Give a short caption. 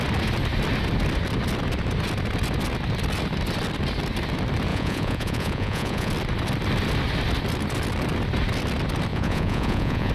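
Express train running at speed: steady wind rushing over the microphone together with the rolling noise of the train on the track.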